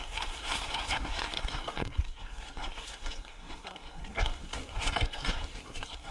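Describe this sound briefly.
Mountain bikes riding a rough dirt and stone trail.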